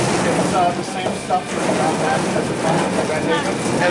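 Incline grape conveyor, driven by an electric gear motor, running steadily as it carries grapes from the hopper up into a bladder press.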